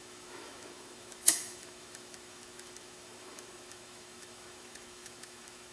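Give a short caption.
About twenty sharp clicks at irregular intervals, some in quick runs of two or three, each with a short ringing tail: the switching of the ferrofluid sculpture's electromagnet on and off.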